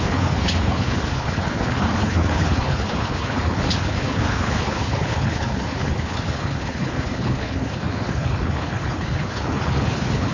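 Steady low rumble of street traffic, with a couple of faint sharp clicks.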